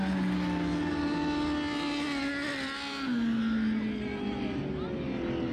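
Several midget race car engines running at steady, moderate revs after the race finish, one passing close by. The main engine note drops a step a little over two and a half seconds in.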